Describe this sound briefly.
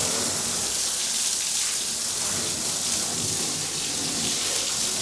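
Garden hose spraying water over a soapy car body, with water splashing onto the pavement.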